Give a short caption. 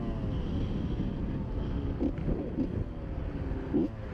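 Honda CR85 two-stroke dirt bike engine running under way, with wind rushing over the helmet-camera microphone.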